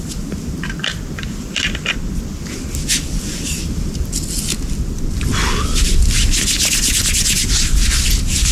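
Footsteps rustling and crunching through dry fallen leaves on a trail. Scattered crackles come first, then a dense run of crunching over the last few seconds, over a low rumble.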